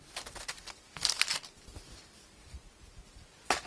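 Handling rustle of a cloth drawstring bag and a small plastic packet, in short irregular bursts, the loudest a sharp crinkle near the end.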